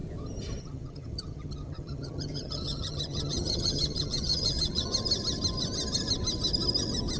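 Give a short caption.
Wind rumbling on an outdoor microphone with wild birds calling.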